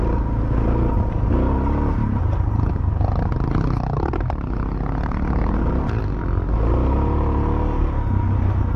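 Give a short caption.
On-board sound of a dirt bike being ridden along a rough, rutted forest trail: its engine running continuously as the throttle varies, with the bike clattering and knocking over ruts and stones.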